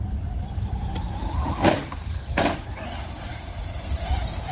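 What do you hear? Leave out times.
Traxxas Slash 4X4 Ultimate RC truck's brushless electric motor whining as it is driven, its pitch wavering with the throttle.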